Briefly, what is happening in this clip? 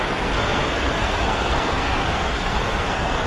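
Wind buffeting the microphone over the steady rush of ocean surf on an open beach.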